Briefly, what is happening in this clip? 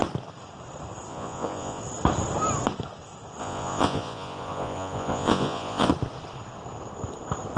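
Aerial fireworks shells bursting overhead: about a dozen sharp booms at irregular intervals, some in quick pairs.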